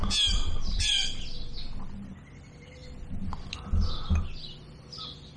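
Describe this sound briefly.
Birds chirping and calling.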